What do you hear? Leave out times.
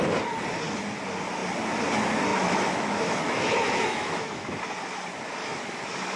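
Greater Anglia Stadler FLIRT electric multiple unit passing close along the platform.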